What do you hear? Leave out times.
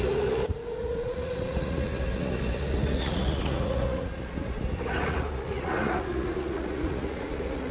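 Storm electric go-kart's motor whining, its pitch rising and falling as the kart speeds up and slows through the corners, over steady road and wind noise. A few brief high squeals come through along the way.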